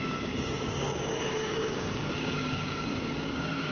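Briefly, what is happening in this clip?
Thameslink Class 700 Siemens Desiro City electric train pulling out of the station: its traction motors give a high-pitched whine of several steady tones over a rolling rumble.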